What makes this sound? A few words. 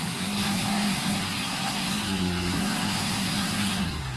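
car engine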